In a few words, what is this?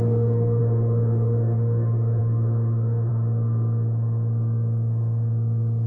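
gong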